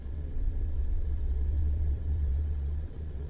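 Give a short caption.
Car driving along, heard from inside the cabin.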